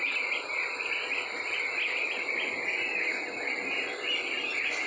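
A large flock of ducklings about two weeks old peeping all together: a dense, continuous chorus of short, high calls.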